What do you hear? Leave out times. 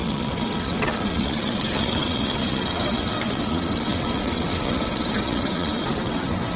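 Tannoban hydraulic lathe for bearing rings running steadily, a continuous machine hum and noise with a few faint clicks.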